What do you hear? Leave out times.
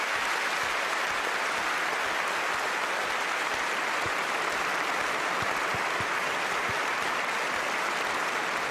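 Steady applause from a large audience.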